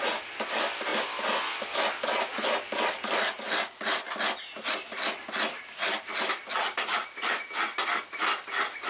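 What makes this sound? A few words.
coconut scraper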